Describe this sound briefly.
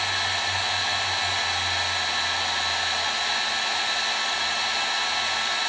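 Electric heat gun running steadily.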